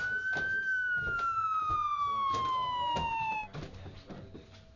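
Police siren wailing: one rise in pitch followed by a long, slow fall, cut off suddenly a little over three and a half seconds in. Scattered sharp clicks sound alongside it.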